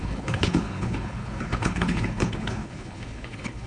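Typing on a compact low-profile wireless keyboard: a short run of irregular key clicks for the first two to three seconds, then it goes quiet.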